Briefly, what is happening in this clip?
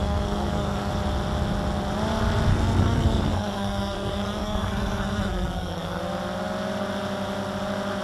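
DJI Phantom 2 quadcopter's electric motors and propellers whining steadily in flight, heard close up through the camera mounted on the drone.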